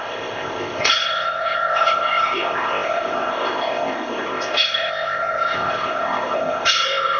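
Temple bells struck three times, a few seconds apart, each strike ringing on with a long sustained tone; the last strike is lower in pitch, from a different bell. A crowd's chatter runs underneath.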